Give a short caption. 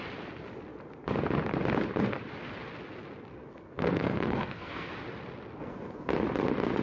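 Fireworks display.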